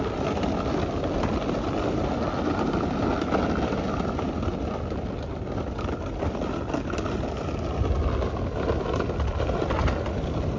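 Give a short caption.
Small wheels of a toddler's ride-on bike rolling over a paved path: a steady rattling rumble with a faint whine in it and a few light knocks.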